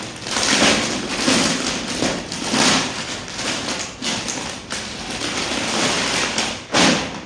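Clear plastic packaging crinkling and rustling in waves as a silk saree is handled and slid out of its bag, with one sharper, louder rustle about six and a half seconds in.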